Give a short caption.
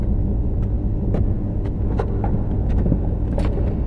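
Scattered light clicks and taps of plastic wall sockets and electrical cable being handled, over a steady low hum.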